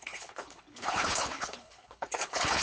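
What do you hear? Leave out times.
Briggs & Stratton 4.5 hp single-cylinder engine on a pressure washer, pull-started.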